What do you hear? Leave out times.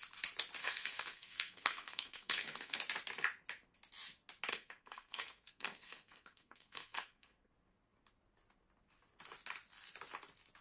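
Capped plastic water bottle with a little water inside crackling and crinkling as it is twisted tight, squeezing the air inside.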